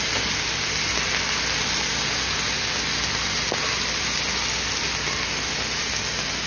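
Sausage patties frying on a flat griddle: a steady sizzling hiss with a few small pops of spattering fat, the sharpest about three seconds in.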